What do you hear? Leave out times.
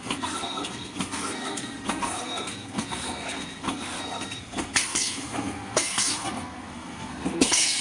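HSRQ-600G T-shirt bag heat-cutting machine running at production speed: a continuous mechanical clatter with clacks repeating in a fast, even rhythm as it cuts and stacks plastic bags.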